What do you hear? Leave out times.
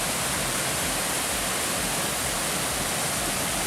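Waterfall's steady rush of falling water, an even hiss at a constant level.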